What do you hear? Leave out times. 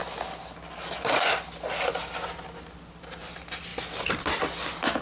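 Thin plastic film crinkling and rustling in irregular bursts as it is peeled off a plastic bento tray.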